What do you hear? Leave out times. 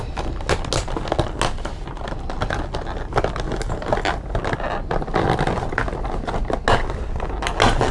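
Plastic doll packaging crinkling and rustling as a fashion doll is worked free of its box insert, with a run of sharp clicks and snaps.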